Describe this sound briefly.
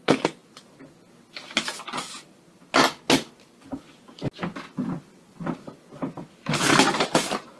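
Creased sheets of paper being unfolded and smoothed flat on a wooden desk, rustling and crinkling in irregular bursts with a few sharp crackles.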